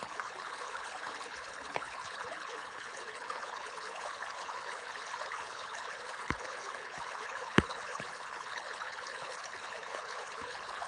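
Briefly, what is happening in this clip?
Shallow creek water running over a gravel bed with a steady babble.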